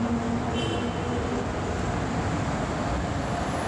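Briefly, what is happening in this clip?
Steady drone of car engines and traffic noise.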